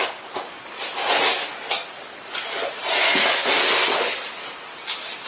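String being untied and pulled off a cardboard box by hand: rustling and scraping, with a sharp tap right at the start and a longer, louder rustle about two and a half seconds in.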